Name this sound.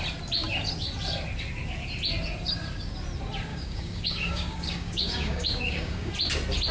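bird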